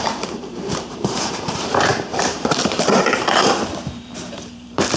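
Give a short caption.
Crinkling and rustling of a plastic bubble-wrap bag being handled and pulled open, in irregular bursts with short pauses.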